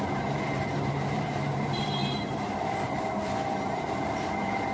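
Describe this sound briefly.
Bus terminal traffic: city bus diesel engines running steadily, with one engine revving up.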